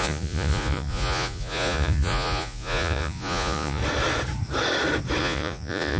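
A person panting hard close to the phone's microphone, with quick breaths about every half to two-thirds of a second: out of breath.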